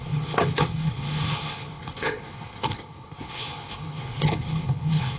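Paper sack stuck over a cat's head rustling and crackling as the cat backs away, with a handful of sharp crinkles, the loudest about half a second in.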